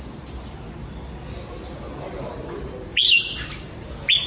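Red-whiskered bulbuls calling: two short, loud calls, the first a little over three seconds in and the second near the end, over a faint steady high whine.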